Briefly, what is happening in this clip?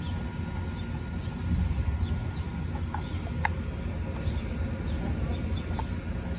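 Small clicks and handling noise as a plastic LCD display and its clamp are fitted onto an e-bike handlebar.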